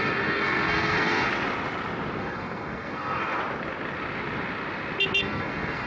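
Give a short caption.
Motorcycle riding along a road, engine and wind rushing on the microphone.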